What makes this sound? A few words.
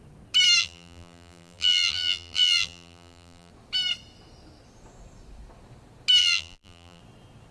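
blue jay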